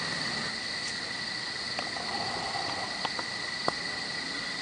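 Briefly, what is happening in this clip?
Steady chorus of insects: two unbroken high-pitched trills that carry on without a break.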